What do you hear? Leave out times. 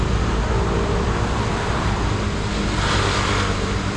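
Low outdoor rumble on the drone-mounted GoPro's microphone while the GEPRC Cinelog 35 quadcopter sits on the ground.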